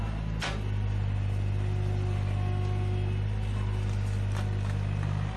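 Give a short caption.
Mini crawler excavator's diesel engine running steadily as it digs, with a few sharp clacks.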